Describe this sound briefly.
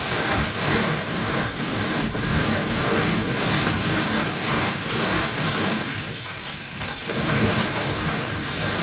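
Manual chain hoist rattling and ratchet-clicking as its hand chain is pulled, with a diesel engine's cylinder block hanging from it, over a steady hiss. The clatter eases briefly a few times.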